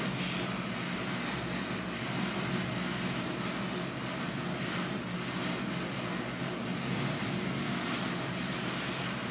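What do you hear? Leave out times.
Room air conditioner running: a steady hum with a rush of air.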